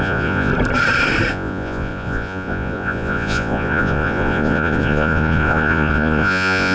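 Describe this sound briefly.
Scuba diver breathing through a regulator underwater.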